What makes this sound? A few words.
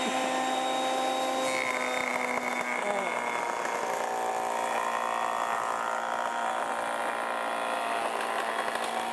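jointer-planer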